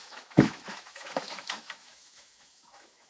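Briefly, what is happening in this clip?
Long bamboo poles being handled and dragged over the ground, with scraping and rustling of dry grass and leaves in irregular bursts. Sharp knocks of pole against pole.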